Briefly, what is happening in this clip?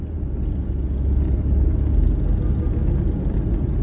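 Steady low rumble of road and engine noise inside a moving car's cabin.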